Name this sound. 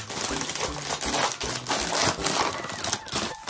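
plastic bag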